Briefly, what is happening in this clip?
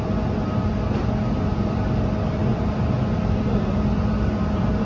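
Large bakery dough mixer running steadily with a low hum as its bowl turns and flour and water are worked into dough.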